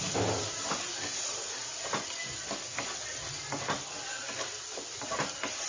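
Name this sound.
frying food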